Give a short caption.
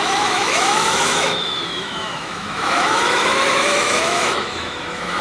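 Radio-controlled tipper truck driving over gravel in about seven bursts of throttle, its drive rising and falling in pitch with each burst.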